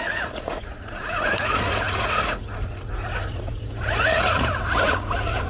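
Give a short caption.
Radio-controlled 1/10 rock crawler climbing rock: its motor and gears whine in uneven spurts as the throttle comes and goes, with scattered knocks and scrapes of tyres and chassis on stone.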